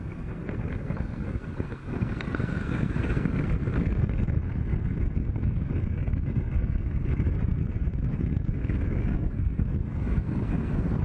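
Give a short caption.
Honda CB500 motorcycle engine pulling at track speed, mixed with heavy wind rush on the microphone.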